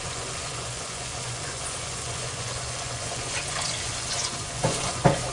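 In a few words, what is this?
pouring water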